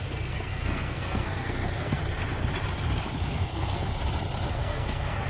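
Tractor engine running steadily, with wind noise on the microphone.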